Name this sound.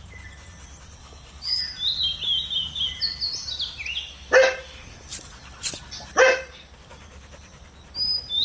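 dog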